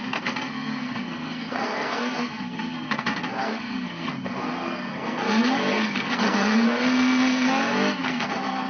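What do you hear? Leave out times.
Rally car engine heard from inside the cockpit at full stage pace, the revs climbing and dropping again and again through gear changes and lifts off the throttle.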